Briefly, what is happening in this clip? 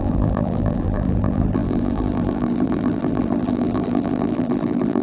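An engine running steadily at a low, even rumble.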